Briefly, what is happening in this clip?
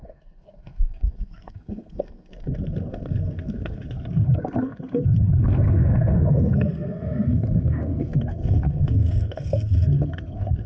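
Scuba diver breathing through a regulator underwater.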